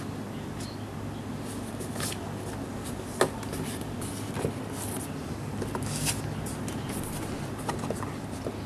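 Cardboard toy box with a clear plastic window being handled and turned in the hands: scattered light clicks and rustles, the sharpest about three seconds in, over a steady low hum.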